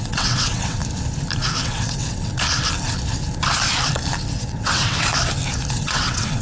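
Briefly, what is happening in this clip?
Hands kneading and squeezing a wet, gritty paste of crushed brick, charcoal and red dirt.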